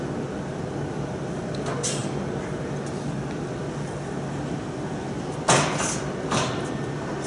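Steady hum of factory machinery. About five and a half seconds in, as a pneumatic lifting arm's scissor gripper takes up a bag, there is a sudden loud burst of noise, then two shorter ones.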